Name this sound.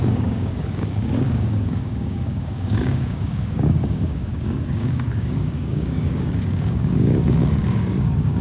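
motorcycle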